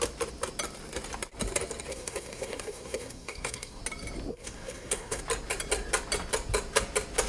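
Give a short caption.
Wire whisk beating thin pancake batter in a glass bowl.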